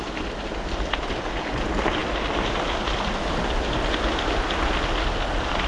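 Bicycle tyres rolling downhill over a loose gravel road: a steady crunch and rattle of stones under the wheels, with occasional sharp ticks of pebbles, over wind rumbling on the microphone.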